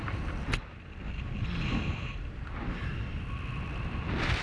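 Wind rushing and buffeting on the microphone during a descent under an open parachute canopy, rough and mostly low. There is a sharp click a little under a second in and a stronger gust near the end.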